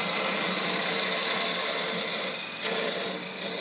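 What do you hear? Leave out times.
Wood lathe spinning a wooden sphere while a cutting tool shaves it: the steady hum of the lathe under the hiss and rasp of the cut and the patter of flying shavings.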